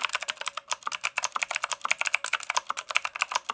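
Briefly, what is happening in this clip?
Steady fast typing on a Royal Kludge RK S108 mechanical keyboard fitted with stock RK Blue clicky switches and round typewriter-style keycaps: a dense, continuous run of sharp key clicks.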